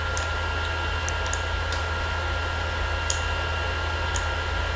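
A handful of faint, scattered computer mouse button clicks over a steady low electrical hum and a faint steady high whine.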